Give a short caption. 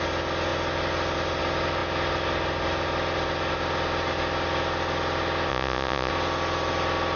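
Air compressor running steadily, a hum of several held tones, under the hiss of a spray gun spraying paint.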